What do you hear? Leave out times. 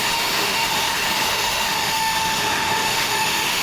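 Sawmill band saw headrig running steadily while sawing meranti timber into boards, a continuous machine noise with a high whine over it.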